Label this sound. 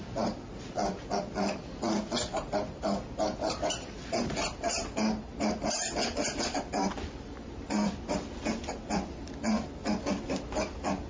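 puppy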